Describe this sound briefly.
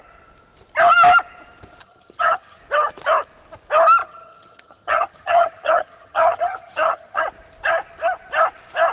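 Beagle harrier hounds barking in short yelping calls. A few spaced barks come first.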